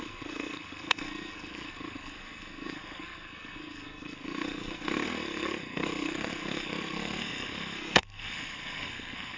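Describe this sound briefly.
Dirt bike engine revving up and down as it is ridden over rough trail, heard from the rider's helmet camera, with clattering and knocks from the bumpy ground.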